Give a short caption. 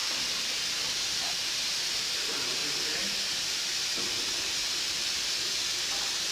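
Steady hiss of bottling-line machinery.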